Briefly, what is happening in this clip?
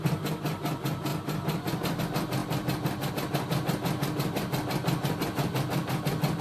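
CNY E960 computerized embroidery machine stitching a design: fast, even needle strokes with the hoop stepping between them.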